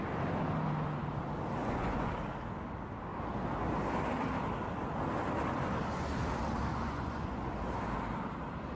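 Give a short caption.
Distant city traffic noise.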